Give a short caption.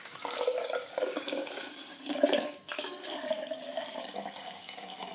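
Vodka pouring from a bottle into a pint glass over ice.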